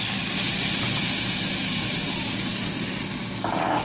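Hot pan of sautéed mushrooms sizzling and hissing as a cream sauce is poured in, the hiss slowly dying down as the liquid cools the pan. A short scuffing noise comes near the end.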